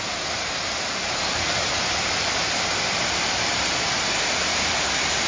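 Waterfall rushing steadily, growing a little louder over the first two seconds.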